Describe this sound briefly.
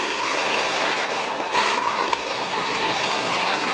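Demolition derby cars' engines running and revving together in a dense, steady din, with engine notes rising in pitch now and then.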